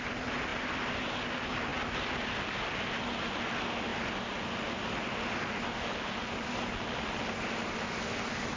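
Electric motor and propeller of an FPV model aircraft, heard from its onboard camera: a steady hum over a broad hiss, with the hum's pitch shifting slightly about two and a half seconds in.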